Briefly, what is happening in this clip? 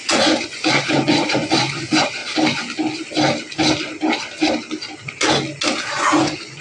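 A metal spatula scraping and knocking against a steel kadai while stirring a thick, wet green paste, in quick irregular strokes over a steady low hum.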